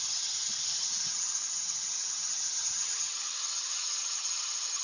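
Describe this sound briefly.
Makita angle grinder running, its thin cut-off wheel grinding into the steel of an axe head clamped in a vise: a steady, high hissing whine.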